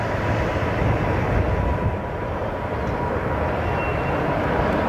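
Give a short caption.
Boeing 747 jet engines on final approach.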